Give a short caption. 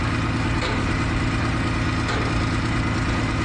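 HOWO dump truck's diesel engine running steadily at low revs close by.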